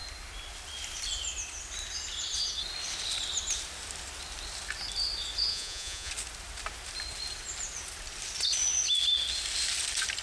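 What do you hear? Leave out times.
Woodland birds chirping and singing in short phrases.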